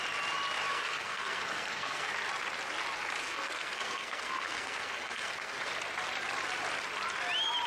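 Large concert audience applauding steadily, with a high call rising and falling above the clapping near the end.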